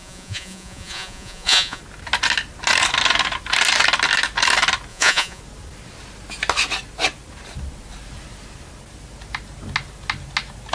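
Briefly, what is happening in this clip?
Hard plastic handling of an Xbox controller and its clip-on phone mount: scattered sharp clicks and snaps as the hinged clip is worked and fitted.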